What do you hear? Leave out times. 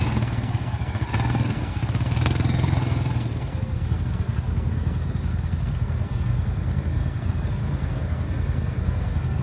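ATV engines running through a shallow rocky creek.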